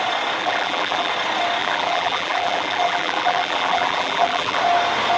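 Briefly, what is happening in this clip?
Diesel railcar engine running under load through an open window as the train pulls away.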